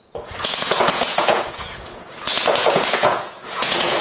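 Home-made full-auto Coke-bottle Gatling gun firing: a fast clattering rattle of shots in three bursts, the first about two seconds long, the next two shorter.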